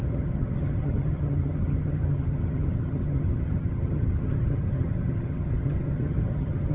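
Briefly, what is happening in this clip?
Diesel multiple unit running at a steady 80 km/h, heard from the driver's cab: a low engine drone over the rumble of wheels on the rails.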